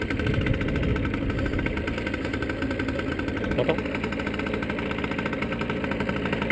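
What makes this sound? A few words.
paramotor engine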